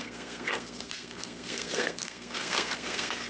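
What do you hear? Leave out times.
Bubble wrap and shredded-paper packing crinkling and rustling as hands pull it out of a cardboard box, irregular throughout.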